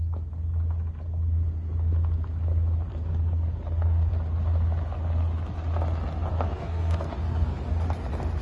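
Ford F-150 3.5 L V6 idling with a steady low hum, with a light scattered patter over it.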